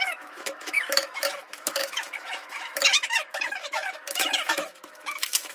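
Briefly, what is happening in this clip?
Fast-forwarded sound of a cardboard box being cut open with scissors: rapid clicks, snips and rustling of cardboard and packing tape, with squeaky high-pitched sped-up voices.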